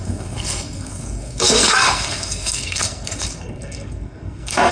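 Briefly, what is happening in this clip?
Pan of boiling water bubbling while soaked rice is tipped in, with three short bursts of clatter and splashing against the pan.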